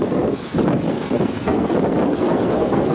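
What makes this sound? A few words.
wind noise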